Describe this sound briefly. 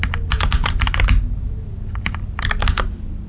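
Mechanical keyboard with Gateron Oil King v2 linear switches being typed on: runs of quick keystroke clicks broken by short pauses.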